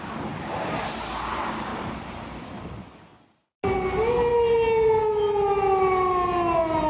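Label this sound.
police siren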